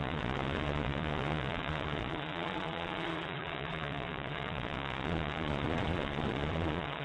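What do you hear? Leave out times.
Hexacopter's electric motors and propellers humming steadily, heard from the camera mounted on the aircraft, with small shifts in pitch.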